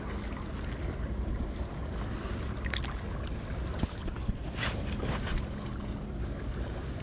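Wind buffeting the microphone over open water, with a faint steady low hum underneath and a few brief sharp sounds about two and a half and four and a half seconds in.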